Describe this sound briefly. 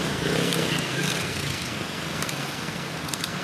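Street traffic noise.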